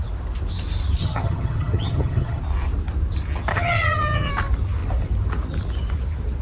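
A domestic cat meowing once, a call of about a second a little past the middle, its pitch falling slightly toward the end, over a low steady hum.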